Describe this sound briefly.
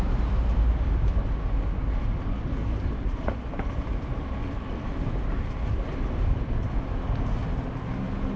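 Steady rumbling and rattling of a bicycle ride over sidewalk paving, picked up by a GoPro mounted on the bike: tyre noise and frame vibration with many small ticks through it.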